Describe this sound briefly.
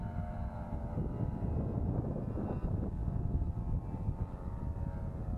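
Nitro glow engine of a radio-controlled model airplane flying past, a steady buzzing whine whose pitch slides down and back up as it passes, over wind rumble on the microphone.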